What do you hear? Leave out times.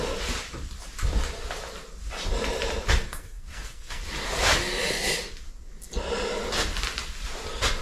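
Someone moving about a cluttered room: rustling, shuffling and light knocks, with close, audible breathing in irregular surges.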